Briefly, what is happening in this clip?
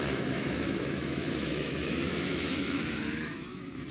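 A pack of motocross bikes racing past together, many engines revving hard at once.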